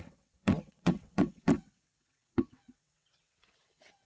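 Sharp, loud knocks of hard plastic close to the microphone, five in quick succession and then one more about a second later, as a plastic scoop is handled in a plastic tub.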